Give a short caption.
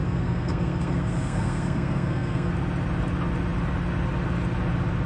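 Party boat's engine running with a steady low drone over constant noise.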